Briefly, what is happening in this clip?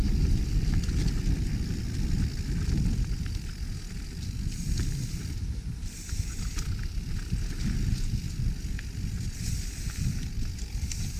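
Rough, steady rumble of a mountain bike ridden fast over dirt singletrack, heard from a camera on the rider.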